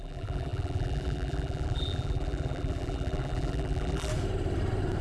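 Honda Hornet motorcycle's single-cylinder engine running steadily while riding at low speed, with a brief short hiss about four seconds in.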